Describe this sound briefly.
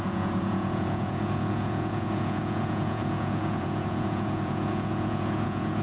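Europa light aircraft's piston engine and propeller droning steadily in flight, heard from inside the cabin.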